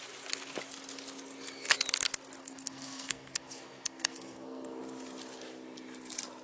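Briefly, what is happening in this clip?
White plastic tying tape crinkling and snapping as it is pulled and wrapped around a young birch's branches.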